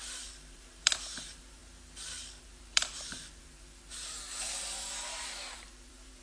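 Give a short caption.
Hacked i-Cybie robot dog's leg servos whirring in short bursts as it moves.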